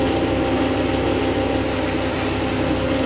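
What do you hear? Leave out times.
Metal lathe running steadily with a steady whine from its drive and gearing as the chuck spins a steel workpiece.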